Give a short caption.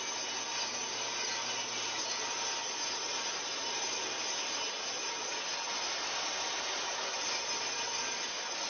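Benchtop thickness planer running with a whining hum as a wenge board is fed through, its pitch sagging slightly under the cut.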